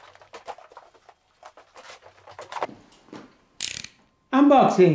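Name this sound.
cardboard box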